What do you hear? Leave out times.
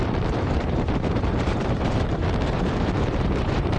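Steady wind rushing over the microphone at road speed, with the Yamaha Ténéré 700's parallel-twin engine running underneath at a constant cruise.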